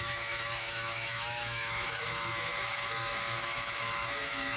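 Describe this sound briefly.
Braun 6-in-1 electric shaver buzzing steadily as it is run over facial stubble, its pitch shifting a little with each stroke.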